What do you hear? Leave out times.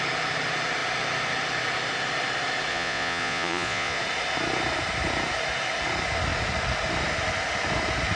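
Electric hand mixer running steadily, its twin beaters whipping cream and milk.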